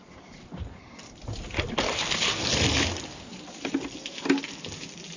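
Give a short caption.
Water dumped out of a bucket onto a wooden deck, gushing and splashing on the boards.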